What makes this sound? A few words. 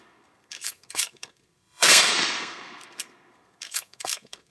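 rifle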